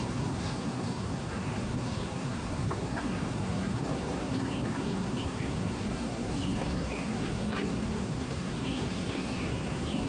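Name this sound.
bird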